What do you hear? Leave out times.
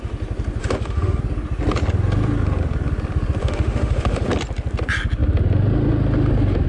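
Honda motor scooter's small engine running while ridden slowly over a rough track, its note swelling and easing in turns with the throttle. Frequent sharp knocks and rattles ride over it as the scooter bumps along.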